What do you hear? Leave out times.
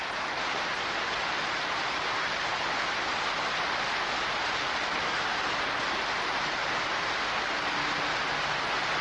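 Ornamental fountain jets spraying and splashing into a pool: a steady rush of falling water.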